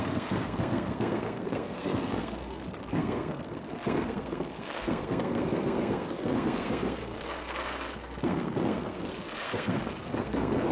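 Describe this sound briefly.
Fireworks display going off overhead: a dense, unbroken barrage of bangs and crackles from aerial shells bursting one after another, with no pause.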